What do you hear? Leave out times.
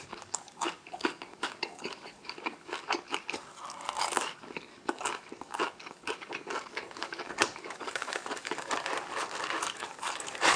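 Close-miked eating of deep dish pizza.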